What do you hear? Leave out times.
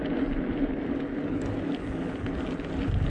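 Wind rushing over the microphone and tyre noise from a two-wheeler rolling slowly on pavement.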